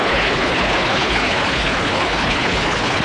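Falcon 9 first stage's nine Merlin engines at liftoff, an even, steady rushing noise as the rocket climbs off the pad. It cuts off suddenly just before the end.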